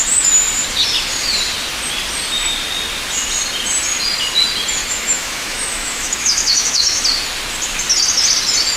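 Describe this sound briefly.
Birds chirping: many short, high calls and quick trills, several overlapping, over a faint steady background.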